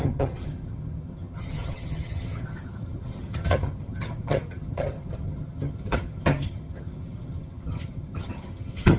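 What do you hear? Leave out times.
Clinks and knocks of dishes and kitchenware being handled at a kitchen sink.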